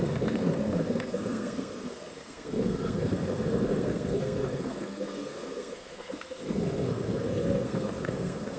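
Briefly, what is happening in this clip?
Scuba diver breathing underwater, heard through the camera housing.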